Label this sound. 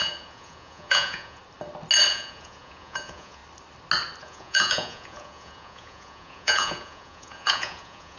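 spoon and bowl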